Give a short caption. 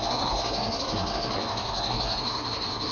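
Live-steam model of the Beyer Peacock tank locomotive Mannin running steadily past with its coaches: an even steam hiss with a fast regular beat.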